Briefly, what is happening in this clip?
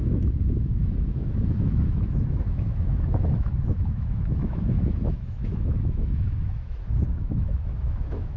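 Wind buffeting the microphone, a steady low rumble in gusts.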